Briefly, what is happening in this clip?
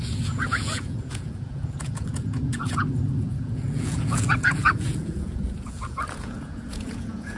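Farm fowl calling.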